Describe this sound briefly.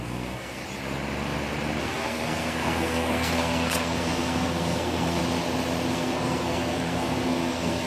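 Western Auto Citation wide-blade box fan (made by Lasko, circa 1978) running on high.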